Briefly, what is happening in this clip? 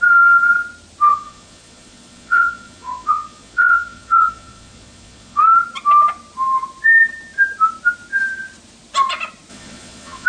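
Pet parrot whistling a run of short clear notes that step up and down in pitch.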